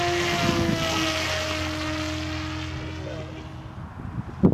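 Turnigy brushless electric motor and APC 10x6 propeller of a 48-inch foam flying wing in flight: a steady whine that slowly drops in pitch and fades about three and a half seconds in. A loud rough burst of noise follows near the end.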